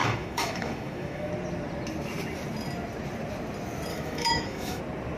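A steel spoon and small bowls clinking as they are handled: a few light knocks as a bowl is set down on a tray, then a single short ringing clink about four seconds in.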